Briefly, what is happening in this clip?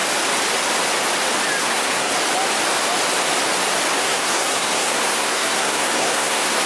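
Fast mountain stream cascading white over boulders: a loud, steady rush of water.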